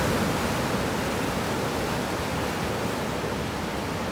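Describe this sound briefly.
Ocean surf breaking and washing over a rocky shore.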